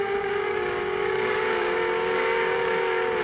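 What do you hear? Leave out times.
FPV quadcopter's electric motors and propellers heard from the onboard camera, a whine of several close pitches that rise and fall together with the throttle.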